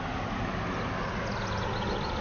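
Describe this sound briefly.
A car approaching on the street, its tyre and engine noise growing steadily louder.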